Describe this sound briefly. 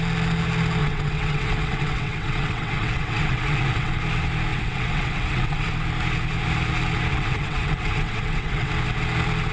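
Kawasaki Ninja motorcycle engine running at steady cruising speed.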